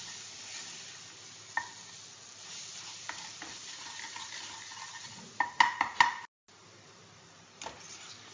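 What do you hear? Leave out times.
A steel spoon stirring and scraping ground spices into onion-ginger-garlic masala in a hot kadhai, clinking against the pan several times.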